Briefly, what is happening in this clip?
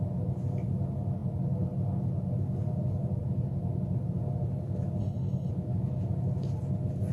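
Steady low background hum, with a few faint short clicks.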